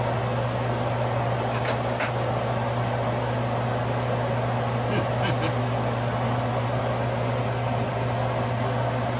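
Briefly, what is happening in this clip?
A steady mechanical hum runs throughout.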